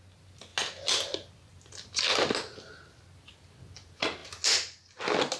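Disposable gloves being pulled onto the hands, a series of short crinkling and snapping sounds with pauses between them, the sharpest near the middle and towards the end.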